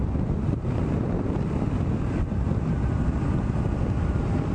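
Steady wind rush on the microphone of a camera mounted on a Kawasaki KLR650 riding along a paved road at speed, with the bike's single-cylinder engine running underneath.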